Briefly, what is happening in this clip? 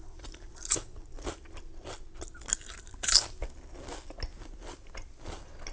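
Close-miked chewing of crunchy Lay's salt and vinegar potato chips.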